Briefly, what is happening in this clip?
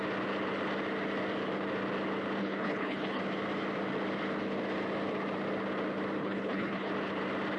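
Steady drone of an aircraft engine: a constant hum with several held tones over a hiss.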